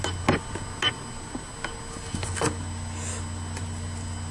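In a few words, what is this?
knocks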